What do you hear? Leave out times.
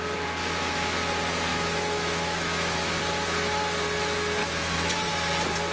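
Cummins diesel engine of a Sierra PN2700 mobile baler running steadily, a low drone with a steady whine over it.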